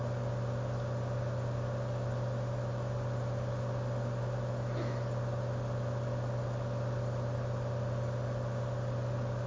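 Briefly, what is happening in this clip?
Steady low electrical hum with a faint hiss, unchanging.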